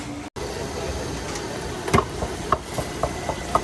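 Busy crowd chatter and street noise, with a quick run of short, sharp knocks starting about halfway through.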